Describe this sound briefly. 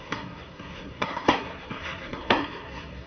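Tennis ball struck back and forth by racquets in a baseline rally on a clay court: a string of sharp hits.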